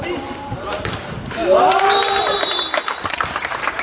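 Footballers shouting during play, with one long loud call about two seconds in, and a few sharp thuds of the football being kicked.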